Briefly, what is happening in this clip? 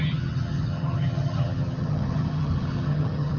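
Steady hum of a camera drone's motors and propellers, its pitch shifting in steps as it flies.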